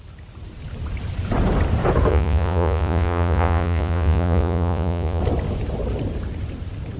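Rain with a long roll of thunder: the rumble swells about half a second in, stays loud through the middle, and slowly fades toward the end.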